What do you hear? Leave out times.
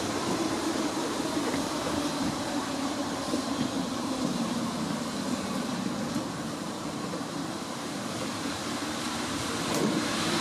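Running noise of a rubber-tyred MP 73 Paris Métro train heard from the driver's cab, with a motor whine that wavers in pitch.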